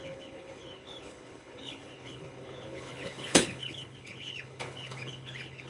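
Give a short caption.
Chickens leaving their coop.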